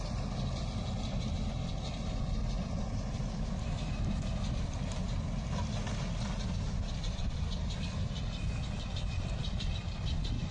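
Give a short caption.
Farm tractor engine running steadily while towing a small square baler that is picking up and baling straw, with a fast mechanical clatter from the baler.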